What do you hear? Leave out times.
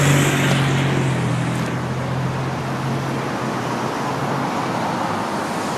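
Steady road traffic noise.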